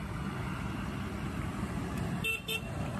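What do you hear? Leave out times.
Diesel tractor engines running steadily as a line of tractors drives slowly past, with short horn toots.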